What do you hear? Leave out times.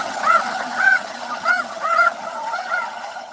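Two recordings of geese calling. The first is a flock honking and cackling, with sharp clicks among the calls.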